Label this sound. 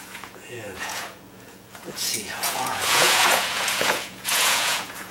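handling noise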